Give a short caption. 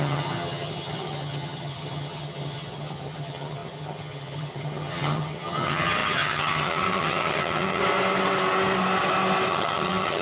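Toyota Hilux pickup's engine held at high revs as it spins its wheels through a drift on wet ground.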